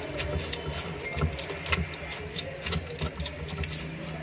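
Enamelled copper winding wire being worked by hand into the slots of an electric motor stator: scattered light clicks and rustles of the wire, over a low steady hum.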